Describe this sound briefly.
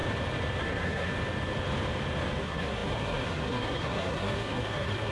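Claas Lexion 8800 combine harvester running under load while harvesting wheat: a steady, loud machine drone with a high whine.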